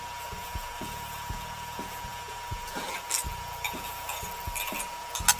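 Egg frying in a nonstick pan, a steady faint hiss under a steady thin hum. A few sharp clicks of a metal spatula and the pan being handled come in the second half, the loudest just before the end.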